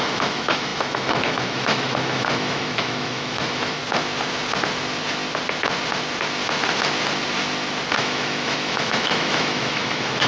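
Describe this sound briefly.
Freshly baked chicken pot pie crackling.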